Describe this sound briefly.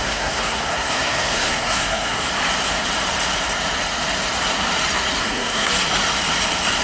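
Diesel train accelerating.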